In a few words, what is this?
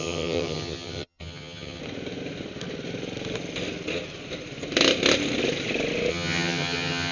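motorcycle engine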